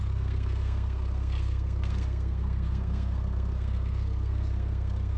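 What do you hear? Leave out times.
1935 JI Case Model CC tractor's 4.3-litre four-cylinder petrol engine idling steadily.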